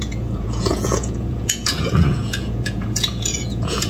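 Metal spoon clinking and scraping against a soup bowl while eating soup: a few irregular light clicks and short scrapes.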